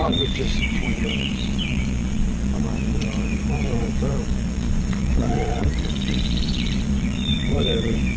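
Small birds chirping in short repeated calls over a steady low hum, with a few brief muffled bits of a man's voice.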